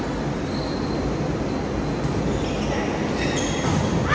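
Indoor volleyball being played in a large, echoing gym: a steady hall noise with faint, brief squeaks from sneakers on the hardwood court, and a louder pitched burst near the end.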